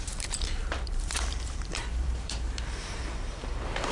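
A handful of light, sharp clicks and knocks, about five spread over the first two and a half seconds, over a steady low hum.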